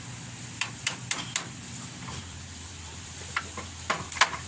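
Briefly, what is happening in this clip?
A scattered series of light knocks and taps, about ten, from hand tools working on a small wooden boat being fitted with a rudder.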